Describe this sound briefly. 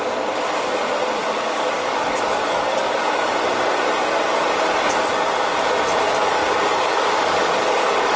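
Road and tyre rumble heard from the cargo area of a moving BMW E39 Touring, a steady noise that slowly grows louder, with a few faint ticks.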